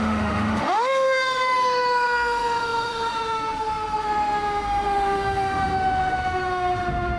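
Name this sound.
fire truck siren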